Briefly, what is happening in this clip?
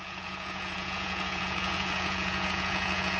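3D-printed vibratory bowl feeder running: a steady low electromagnetic hum under a dense, even rattle of steel screws and washers jittering in the plastic bowl.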